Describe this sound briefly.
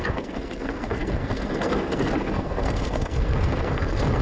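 Mountain bike being ridden over a rough trail: steady wind buffeting on the microphone, with tyres crunching over rocks and the bike rattling and clattering over bumps throughout.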